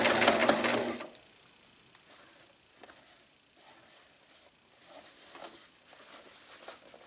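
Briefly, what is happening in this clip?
Electric domestic sewing machine sewing a straight stitch along a zipper through denim.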